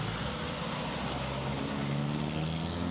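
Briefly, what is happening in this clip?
Classic car engines pulling away one after another, among them a jeep and a Triumph TR7. Each engine revs up and changes gear, its pitch rising and dropping repeatedly.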